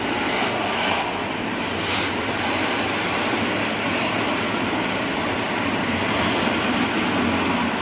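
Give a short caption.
Steady hiss and low hum inside a car.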